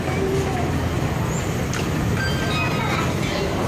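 Busy restaurant dining-room ambience: a steady low rumble with scattered snatches of diners' voices, a sharp click about two seconds in, then a few short high clinks.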